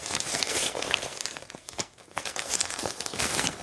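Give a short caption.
Packaging from a softbox lighting kit crinkling and rustling as it is handled and pulled apart during unboxing.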